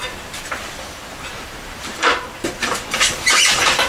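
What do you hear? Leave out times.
Irregular metallic clicks, clinks and rattles from hands working on a road bike's rear wheel, cassette and chain; several of the knocks ring briefly.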